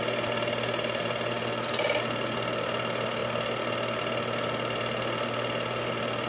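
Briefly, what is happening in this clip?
8mm film projector running, a steady mechanical whir from its motor and film transport.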